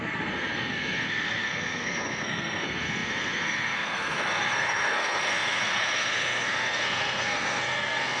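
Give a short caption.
Business-jet turbofan engines running at taxi power.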